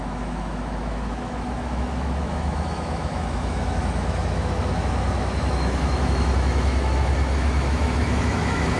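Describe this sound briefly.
Tri-Rail diesel-electric locomotive pulling its train out of the station, its diesel engine running steadily and growing louder as it comes close.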